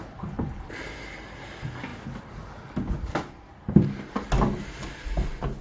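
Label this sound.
door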